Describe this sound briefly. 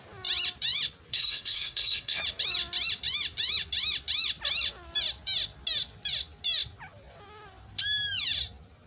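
A rail's lure call.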